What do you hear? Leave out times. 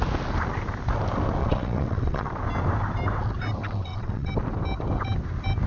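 Wind buffeting the microphone in paraglider flight.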